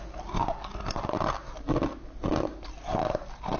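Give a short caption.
Ice cubes being bitten and crunched between the teeth and chewed, a quick, continuous run of sharp crunches heard close up.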